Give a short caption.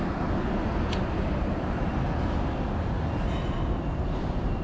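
Steady road-traffic noise, picked up by the drone's onboard camera while its motors are idle.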